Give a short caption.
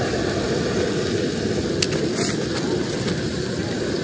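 Handheld butane gas torch burning steadily.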